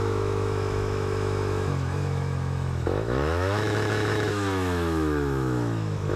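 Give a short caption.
Sport motorcycle engine heard from the rider's seat.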